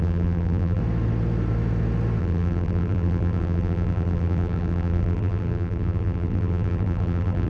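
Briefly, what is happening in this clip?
Massey Ferguson 383 tractor's diesel engine running steadily at working speed while pulling a hay rake across the field.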